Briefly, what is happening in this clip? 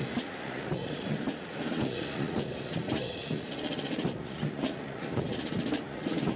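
Marching footsteps on pavement amid a steady murmur of a large outdoor crowd.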